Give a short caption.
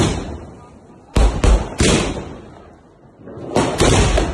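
Firecrackers going off: a string of sharp bangs at uneven intervals, several in quick clusters.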